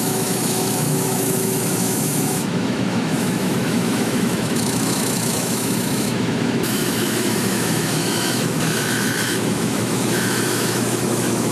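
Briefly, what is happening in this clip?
Boot-finishing machinery running: abrasive sanding belts and wheels grinding against a boot's sole and welt edge.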